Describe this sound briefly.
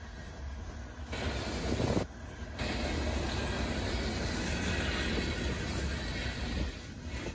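Freight cars of a Union Pacific manifest train rolling past.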